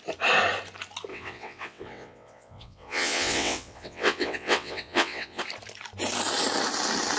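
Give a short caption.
A person slurping spicy instant noodles and broth: about half a dozen loud slurps.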